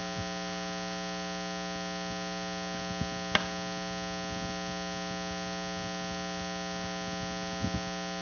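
Steady low electrical hum from the stage sound system, with a faint click about three and a half seconds in and a few soft low thumps near the end.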